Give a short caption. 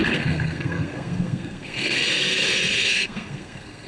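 Scuba diver breathing through a regulator underwater.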